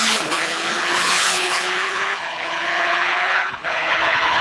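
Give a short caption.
Racing motorcycle engines revving hard as the bikes approach and pass.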